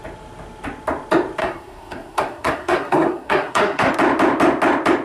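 Claw hammer tapping a small nail into a wooden corner mount: a few light taps at first, then a quickening run of harder, ringing strikes, about five a second, toward the end.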